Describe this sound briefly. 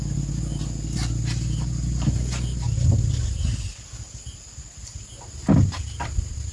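Footsteps and scattered knocks on the loose wooden planks and logs of a barn floor.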